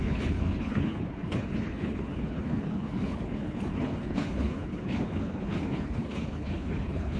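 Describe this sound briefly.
An R160B New York City subway train running at speed, heard from inside the car: a steady rumble of wheels on rail, with frequent irregular clicks as the wheels pass over rail joints.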